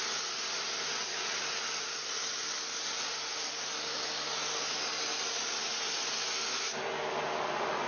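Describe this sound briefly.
Compressed-air paint spray gun hissing steadily as it sprays, with a steady hum underneath; the hiss cuts off and restarts abruptly several times.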